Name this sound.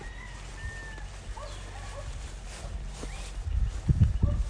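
animal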